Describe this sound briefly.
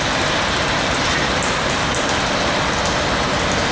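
Diesel shunting locomotive's engine running, a steady low hum with a noisy rumble that grows slowly louder.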